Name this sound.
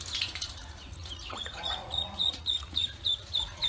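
duckling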